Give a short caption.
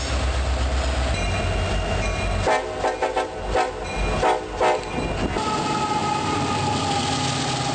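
Diesel freight and commuter locomotives passing and sounding their air horns.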